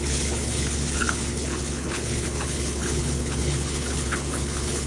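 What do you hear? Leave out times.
A person chewing fried smelts: faint, scattered small clicks and mouth smacks over a steady low room hum.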